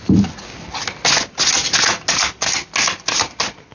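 Tarot cards being handled: a soft thud, then a quick run of crisp card clicks and flicks, about three to four a second.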